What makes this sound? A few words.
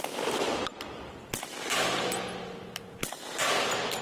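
pistol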